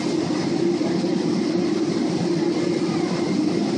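Steady low cabin rumble inside a Boeing 777-300 airliner moving slowly along the ground, from the jet engines and the rolling of the aircraft.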